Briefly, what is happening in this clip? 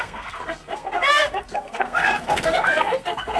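Chickens squawking and clucking in a coop while roosters are grabbed by hand and carried by the legs, with a rooster crowing and wings flapping.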